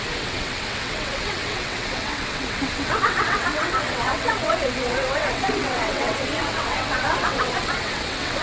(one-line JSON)
{"title": "Pingxi District, New Taipei City - Waterfall", "date": "2012-11-13 14:36:00", "latitude": "25.05", "longitude": "121.79", "altitude": "185", "timezone": "Asia/Taipei"}